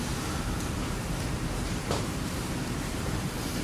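Steady low rumble of classroom background noise, with a faint click about two seconds in.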